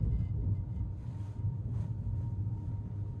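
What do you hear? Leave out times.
Sleeper carriage of an overnight express train running along the track, heard from inside the compartment: a continuous low rumble that swells and eases, with a steady faint hum above it.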